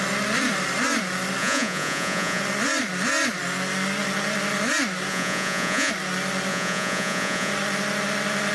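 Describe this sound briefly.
Four Traxxas two-stroke nitro engines on one RC truck, all running together with a steady, high buzz.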